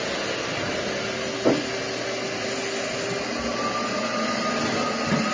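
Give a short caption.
Steady machine hum with faint whining tones, broken by a few soft knocks.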